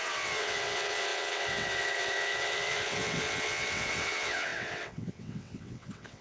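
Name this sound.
cordless drill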